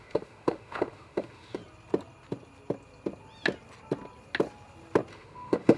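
Knives chopping food on wooden cutting boards, with a wooden pestle pounding in a mortar: a steady run of sharp knocks, about three a second, louder near the end.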